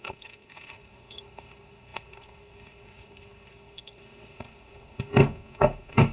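A 608 ball bearing being pressed by hand into a 3D-printed plastic gear: faint handling ticks, then four sharp plastic clicks in the last second and a half as it is pushed into the gear's hub.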